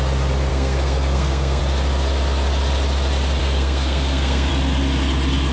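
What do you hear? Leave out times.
Wheat thresher machine running steadily: a loud, constant low drone with mechanical noise on top.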